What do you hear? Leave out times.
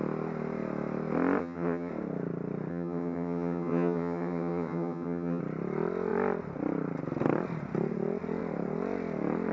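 Enduro dirt bike engine revving up and down as it rides a rough trail, with scattered knocks and rattles over the bumps.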